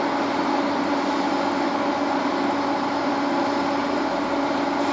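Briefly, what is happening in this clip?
Foundation drilling rig running steadily: a constant machine hum with several steady tones while its toothed drill head is lowered into a steel pile casing.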